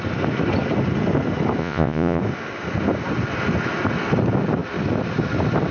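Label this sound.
vehicle horn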